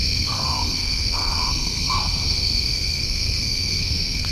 Midnight forest-field setting. Deer hisses at meas I am nearby. Crickets, katydids chant. A pine barrens tree frog can be faintly heard honking in the distance (headphones for that). Something is crunching near my placed recorder. I believe this may be a turtle.
Millville, NJ, USA